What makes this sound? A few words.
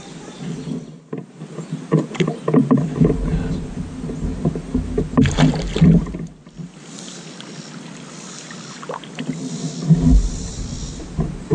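kayak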